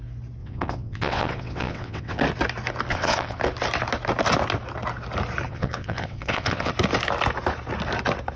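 Plastic blister pack of Sharpie markers crinkling and crackling as it is handled, starting about a second in, in a dense run of irregular crackles.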